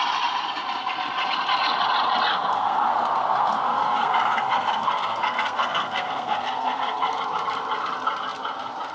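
DCC sound decoder in a Bachmann OO-gauge Class 47 model locomotive playing a recording of a Class 47 with electric train heating, its diesel engine running under power, through the model's small speaker. The model's wheels tick and clatter on the track, and the sound eases off near the end as the train passes.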